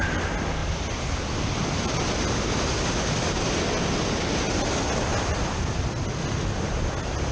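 Ocean surf breaking and washing in: a steady rush of waves that swells louder toward the middle, then eases.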